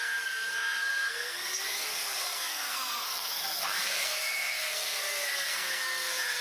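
Corded electric drill running as it bores into a timber post, a steady faint whine. About halfway through, the whine dips in pitch, then climbs back up.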